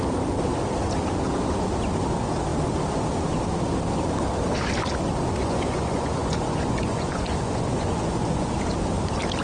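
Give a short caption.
Steady low hum of distant road traffic, with a few faint short sounds now and then.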